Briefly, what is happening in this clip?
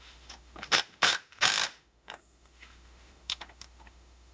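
Metal clicks and clinks of a driveshaft adapter flange and its nut being fitted to a Getrag 260 transmission's output shaft.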